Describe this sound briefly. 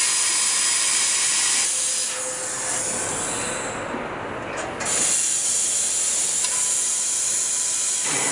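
Fiber laser tube cutting machine cutting steel channel: a loud, steady hiss from the cutting head's gas jet and spraying sparks.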